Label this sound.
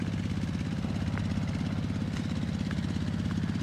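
engine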